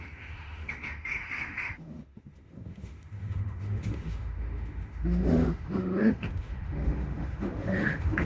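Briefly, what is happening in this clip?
Malinois puppies play-fighting.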